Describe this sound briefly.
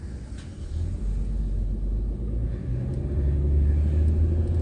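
Car's low engine and road rumble heard from inside the vehicle.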